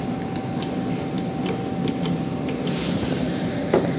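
Handling of a Yamaha MG16XU mixing console: scattered light clicks over a faint steady hum, then two louder knocks near the end as the cable plug in a channel input jack is grabbed.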